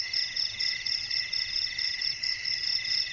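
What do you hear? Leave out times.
Chorus of night insects trilling at several pitches throughout.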